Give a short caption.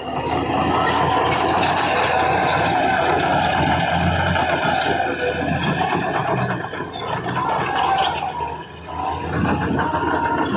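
Heavy earthmoving machinery working.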